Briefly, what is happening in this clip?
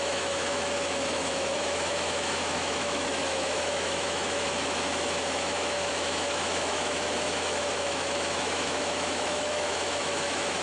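Oscillating fan sprayer rig running while spraying: a loud, steady rush of fan air and spray over the engine, with one steady whine that wavers slightly in pitch.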